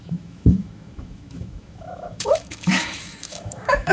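Six-week-old kittens mewing in short, high calls, mostly near the end, with a single thump just under a second in and a brief burst of rustling in the middle.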